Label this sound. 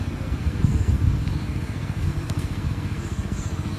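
engine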